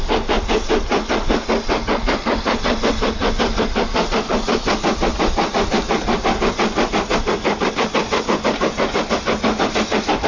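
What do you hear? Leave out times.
BR Standard Class 9F steam locomotive 92214 pulling away under power, its exhaust beats quickening steadily as it gathers speed, with steam hissing.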